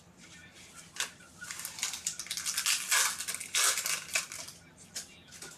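A foil trading-card pack torn open by hand, its wrapper crinkling in a run of crackling rustles that is loudest about two and a half to three and a half seconds in.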